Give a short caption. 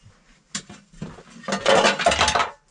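Footsteps on loose rocks, with stones and the hiker's pack gear clinking and knocking.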